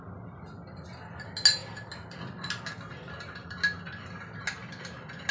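A metal spoon clinking against a drinking glass while a drink is stirred: irregular light clinks, with one sharper strike about one and a half seconds in, over a steady low hum.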